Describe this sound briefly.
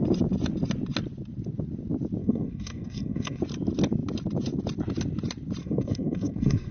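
A heavy knife splitting and shaving thin wooden sticks against a stump, heard as a fast, uneven run of small cracking and scraping cuts.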